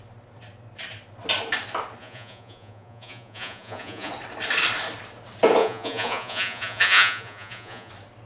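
Metal lifting chain clinking and rattling in several short bursts as it is handled and unhooked from an engine block hanging from a shop engine hoist.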